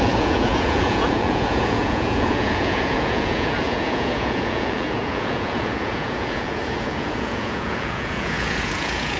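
A train running on the rails, a loud, steady rumble that starts suddenly and slowly fades.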